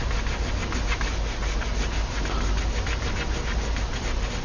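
Graphite pencil scratching across drawing paper in quick, evenly repeated back-and-forth hatching strokes, shading in a tone.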